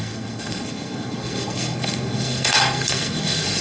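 Thin plastic trash bag liner rustling faintly as it is handled, then a stapler clacking once sharply near the end, with a smaller click just after.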